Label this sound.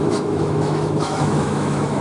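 truck engine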